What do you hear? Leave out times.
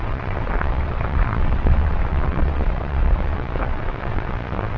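Horse-drawn stagecoach team on a dirt road, slowing to a halt: a rumble of hooves and wheels with scattered knocks and clicks. Under it runs the steady low hum and crackle of an early-1930s film soundtrack.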